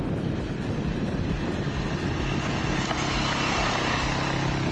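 Small 150cc four-stroke ATV engine running as the quad is ridden across grass toward the microphone; a rough rumble at first, then a steady engine note from about one and a half seconds in.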